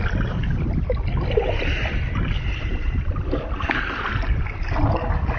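Paddle strokes in lake water: a few splashing, dripping swishes about two seconds apart, over a steady low rumble.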